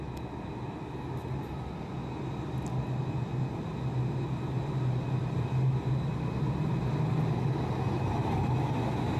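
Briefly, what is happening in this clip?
Tram running on its rails: a steady low rumble and hum.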